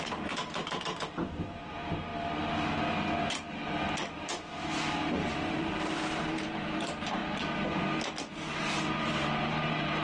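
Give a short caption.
Old Express lift car in motion: a steady low motor hum with several bursts of sharp clicks and knocks from the lift mechanism.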